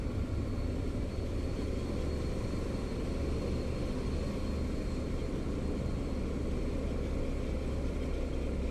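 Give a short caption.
Motorcycle engine running at low speed in slow traffic, a steady low hum under a heavy rumble of wind and road noise.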